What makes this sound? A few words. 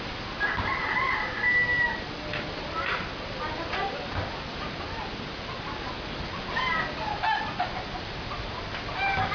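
animal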